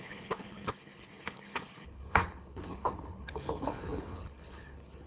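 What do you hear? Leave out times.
Kitchen knife chopping cucumber on a wooden cutting board: a run of irregular sharp knocks.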